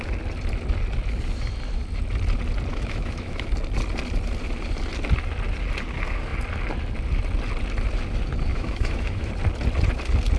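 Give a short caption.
Wind buffeting an action camera's microphone as a mountain bike rides over a rough stony track, with the tyres crunching on gravel and the bike rattling over stones.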